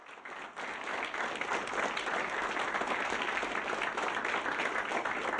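Studio audience applauding, building up over the first second and then holding steady.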